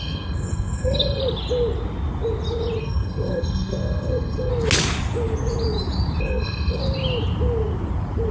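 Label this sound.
golf club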